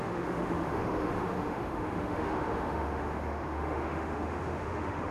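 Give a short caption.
Motor traffic passing on a snow-covered street.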